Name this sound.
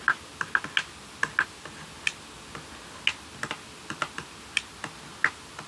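stylus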